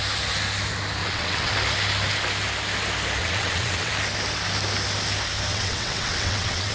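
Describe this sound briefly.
Motorboat under way: a steady engine drone under the rush of wind and water.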